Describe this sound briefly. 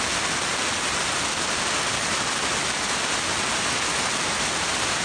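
A steady, even hiss that stays the same throughout.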